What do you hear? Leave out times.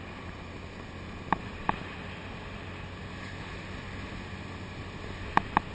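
Motor scooter running at a steady cruise with wind and road noise.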